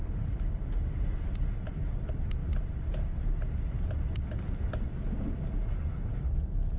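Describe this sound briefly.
Steady low rumble of a car's engine and tyres on a snowy road, heard from inside the cabin.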